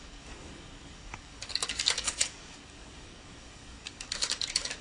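Typing on a computer keyboard: two short bursts of rapid keystrokes, one about two seconds in and another near the end.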